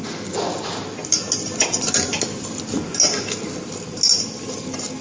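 Boiled potato being mashed by hand in a stainless steel pan, with a handful of sharp, irregular metallic clinks and knocks against the pan, the loudest a little after three seconds and at about four seconds.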